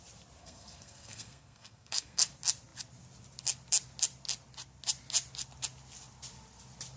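A quick series of about a dozen short, sharp squeaks in small groups: gloved fingers working anti-seize compound onto machine screws. A steady low hum runs underneath.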